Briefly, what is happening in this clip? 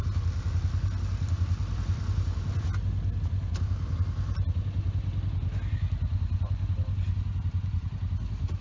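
ATV engine idling steadily, a low even hum.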